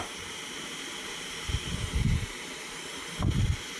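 Butane soldering iron (LEXIVON LX-770) hissing steadily as its flame heats a wire joint, with a few soft low thumps.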